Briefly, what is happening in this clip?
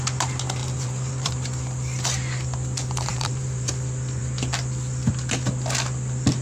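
Irregular light clicks and taps of plastic cups knocking as they are tossed and caught, over a steady low hum.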